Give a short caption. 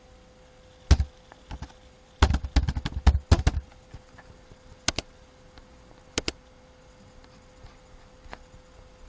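Computer keyboard and mouse clicks.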